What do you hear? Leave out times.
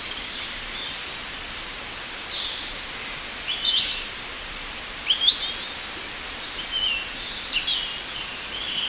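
Small birds chirping and singing on and off throughout, with fast trills and short whistles that slide up and down in pitch, heard faintly over a quiet hiss.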